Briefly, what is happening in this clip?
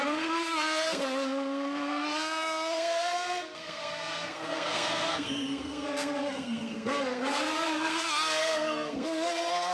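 Hillclimb sports prototype race cars accelerating past one after another, each engine revving hard and climbing in pitch through the gears, dropping back briefly at each upshift. About four cars go by in turn.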